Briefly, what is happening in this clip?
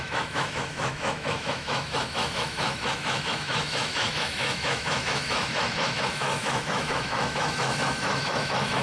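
Steam locomotive FWWRR 2248 chuffing uphill under load, a quick, even rhythm of exhaust beats with steam hiss. It starts faint and grows steadily louder as it nears.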